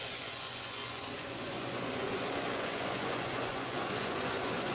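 Portable band sawmill's 15 hp electric motor running with the band blade spinning but not cutting: a steady hum under a hiss, with the high hiss easing off about a second in.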